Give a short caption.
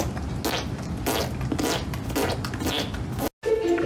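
A horse working its mouth and teeth.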